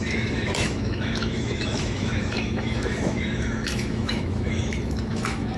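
A person chewing a mouthful of shrimp taco with mouth closed. There is a few sharp mouth clicks, the loudest about half a second in, over a low steady hum.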